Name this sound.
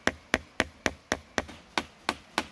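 hammer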